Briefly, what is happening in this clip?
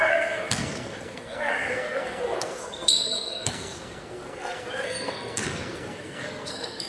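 Basketball game sounds in a gym: the ball bouncing on the hardwood court, many brief high sneaker squeaks, and players' indistinct shouts, all echoing in the large hall.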